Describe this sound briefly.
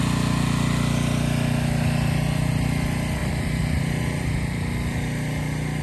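Small gasoline engine of a pressure washer running steadily.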